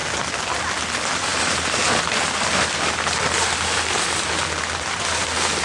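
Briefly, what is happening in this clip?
Rain pattering steadily on tent fabric, a dense even hiss.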